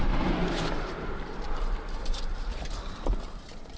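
Several fishing rods with reels being gathered up off a vehicle seat: a low bump of handling at the start, then scattered light clicks and knocks of rods and reels against each other, with one sharper click about three seconds in.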